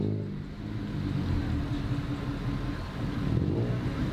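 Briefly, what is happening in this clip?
Car engines running at low speed as several cars pull out one after another.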